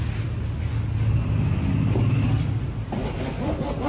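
A steady low rumble that swells slightly about two seconds in.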